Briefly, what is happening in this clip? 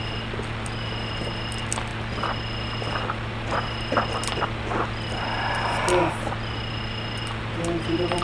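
Sticks being handled and laid on a small campfire, with scattered snaps and clicks.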